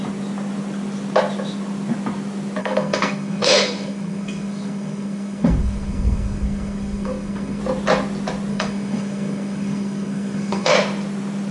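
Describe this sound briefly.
Scattered clinks and knocks of a metal utensil on a steel mixing bowl, and sharp clicks as an electric hand mixer is handled and its beaters are put into the batter, over a steady low hum.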